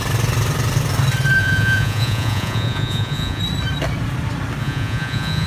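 Steady low mechanical rumble, with a few faint high whistles and light clicks over it.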